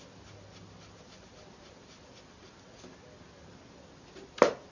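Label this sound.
hand tools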